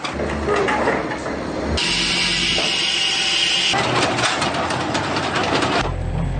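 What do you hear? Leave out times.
Logs being split by hydraulic log splitters on excavators and a tractor: wood cracking and splintering over running machinery, in a run of short clips that cut abruptly from one to the next.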